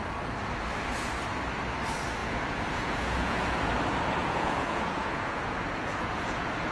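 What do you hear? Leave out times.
Steady city street traffic on a wet road: cars, buses and trucks running and passing, their tyres making a constant hiss over a low engine rumble.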